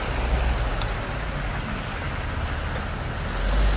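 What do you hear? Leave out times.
Wind buffeting the microphone.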